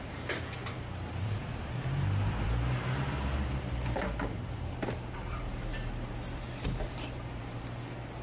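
Clicks and knocks from rummaging through frozen treats in an ice cream chest freezer, over a steady low hum. A low rumble swells and fades in the middle.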